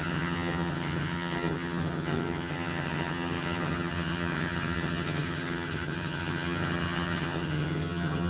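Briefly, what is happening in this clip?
Dirt bike engines racing, the pitch climbing and dropping over and over as the throttle is worked through the course.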